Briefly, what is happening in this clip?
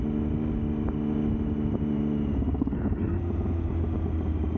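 Triumph Speed Triple's three-cylinder engine under way.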